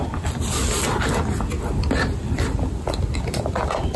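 Rustling of a fabric dust bag as its flap is opened and a small monogram-canvas pouch is slid out, with scattered light clicks and taps from handling.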